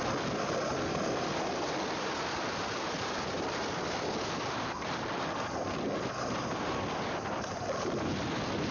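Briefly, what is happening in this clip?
A vehicle's engine running steadily over an unpaved gravel forest road, mixed with wind on the microphone. A whine in the engine note rises and falls a few times as the speed changes.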